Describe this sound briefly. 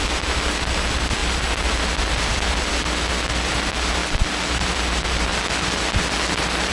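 Steady hiss and low hum from the transfer of a silent 16 mm film, with no recorded sound, and faint ticks at an even pace throughout.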